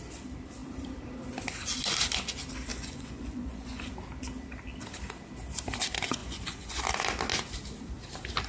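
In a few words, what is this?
paper pages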